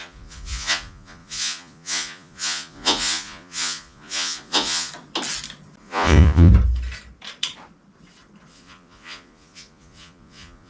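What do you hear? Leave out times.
Tools and parts being handled at a workbench: irregular clicks, knocks and clinks.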